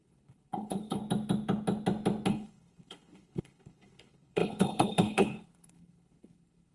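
Chuck key turning in a three-jaw lathe chuck, giving rapid metallic clicking at about five or six a second. It comes in two runs: about two seconds of clicking starting near the beginning, then a shorter run around the middle.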